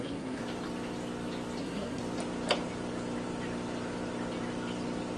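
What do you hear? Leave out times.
Steady low hum with a few faint ticks.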